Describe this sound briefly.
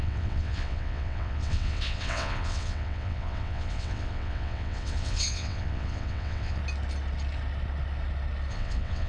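Steady low drone of a heavy diesel engine idling, with a few sharp knocks.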